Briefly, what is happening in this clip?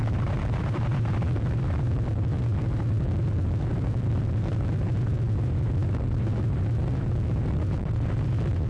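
Strong wind rumbling steadily against an outdoor webcam's microphone in a rainstorm: loud and low, with a rough hiss over it.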